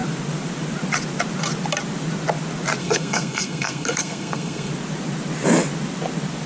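Light, irregular clicks and taps at a small wood fire pit, about three a second for some three seconds, as cookware is handled over the fire. About five seconds in comes one short rushing sound, louder than the clicks.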